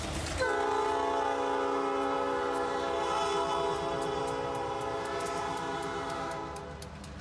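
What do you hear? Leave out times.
Diesel freight locomotive horn blown for a road crossing: two short blasts.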